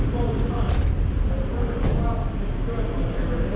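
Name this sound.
door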